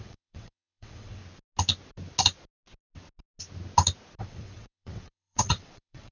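Computer mouse button clicked four times, each click a quick press-and-release pair, against near silence.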